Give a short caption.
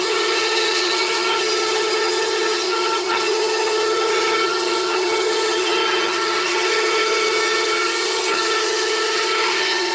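Shapeoko CNC router's spindle whining steadily as a 6 mm single-flute end mill cuts aluminium plate, taking a half-millimetre depth of cut.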